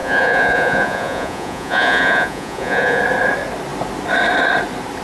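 A man breathing audibly through his nose close to the microphone: four short breaths about a second apart, in and out in turn.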